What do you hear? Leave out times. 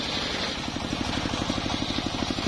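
Belt-driven circular saw bench running and ripping a mahogany log lengthwise: a steady engine note under the hiss of the big toothed blade cutting through the wood.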